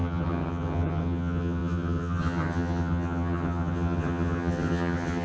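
Steady low rumble of outdoor street ambience, even throughout, with no distinct events standing out.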